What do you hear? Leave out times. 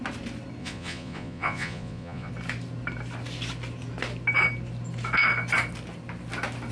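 Irregular light clinks and taps against a pet's food dish, several ringing briefly at one high pitch.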